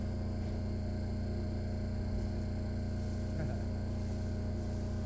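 Steady drone of machinery running in a machine shop, a constant hum with several fixed tones that holds level throughout.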